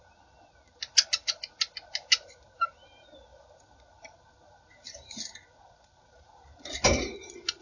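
Cockatiels pecking at thawed greens and seed heads in a plastic feeding tray: quick runs of sharp beak clicks, one about half a second in and another near the end, with a single thump just before the second run.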